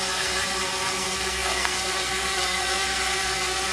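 Yuneec Typhoon H hexacopter hovering, its six propellers giving a steady, even hum.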